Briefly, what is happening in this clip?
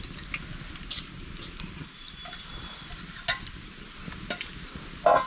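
Food frying in a pot while it is stirred.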